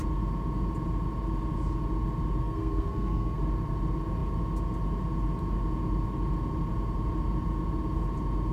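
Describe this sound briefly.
Cabin noise inside a moving Stadler KISS double-decker electric train (Mälartåg ER1).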